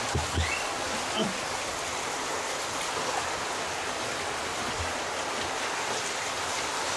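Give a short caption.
Steady hiss like heavy rain or rushing water.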